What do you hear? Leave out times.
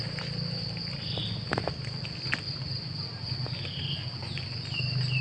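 Insects trilling steadily in the woods on one high tone, over a low steady hum.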